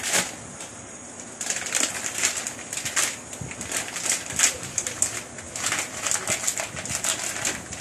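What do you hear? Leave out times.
Crinkling and rustling of a plastic spaghetti bag as it is snipped open with scissors and handled, in irregular crackles, over a steady faint hiss.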